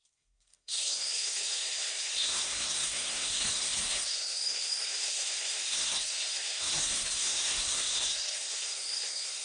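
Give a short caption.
Angle grinder with a cut-off disc running with a steady whine and grinding into a threaded steel bolt clamped in a vise, biting harder in about three bouts.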